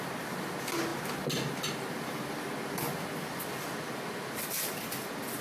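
A few sharp, light taps and clicks during spoon-feeding at a plastic high-chair tray: four in the first three seconds, then two softer scuffs near the end.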